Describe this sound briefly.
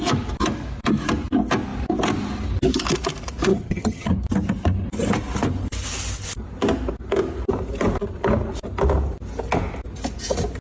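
Restocking a refrigerator: a stream of clinks, taps and knocks as bottles, jars and containers are handled and set onto the door shelves.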